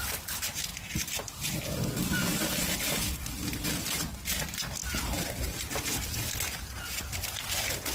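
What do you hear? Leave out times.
Masking tape being peeled off a freshly painted boat hull: faint, intermittent crackling and ripping as the tape comes away from the paint.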